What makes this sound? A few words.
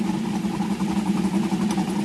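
car engine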